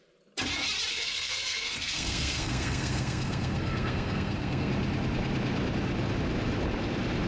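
Squarebody pickup truck's engine being cranked, catching about one and a half seconds in and then running steadily at idle, started on freshly added fuel.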